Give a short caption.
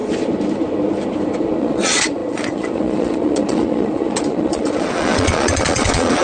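Metal-cutting and welding sounds, broken up by edits.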